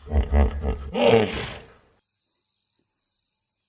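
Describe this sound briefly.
Hippopotamus calling.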